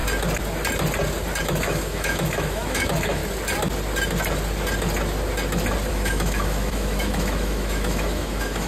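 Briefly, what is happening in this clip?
Snack-packaging machinery running: steady mechanical noise dense with rapid clicking and rattling.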